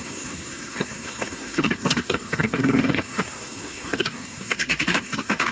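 Small hammer tapping lightly on a walnut drawer box, quick taps and knocks in two bursts, with wood knocking on wood as the box is handled.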